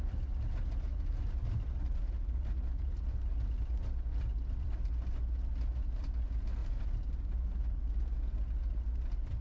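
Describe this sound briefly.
Troller 4x4 driving slowly on a rural road: a steady low engine and road rumble with no change in pace.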